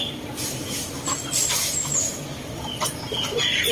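Hot water poured in a thin stream from a stainless steel kettle into ceramic mugs, with small birds chirping at the start and again near the end.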